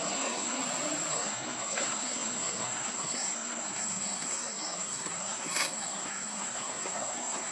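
Insects buzzing steadily in one high tone over a background hiss, with a few faint short chirps and a single sharp click about five and a half seconds in.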